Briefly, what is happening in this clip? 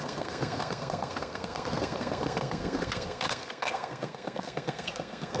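Skateboard wheels rolling over smooth stone paving, broken by several sharp clacks of the board hitting the ground.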